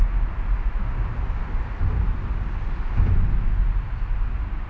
Bruxelles, Belgium - Vilvoorde viaduct
Below the Vilvoorde viaduct. Sound of the traffic. I'm dreaming to go inside and one day it will be true !